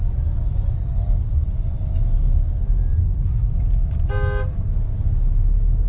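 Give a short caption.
Steady low road and engine rumble inside a moving car's cabin.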